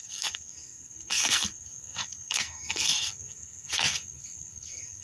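Cardboard phone box and paper packaging being handled: a few short rustles and knocks, with one sharper tap about four seconds in.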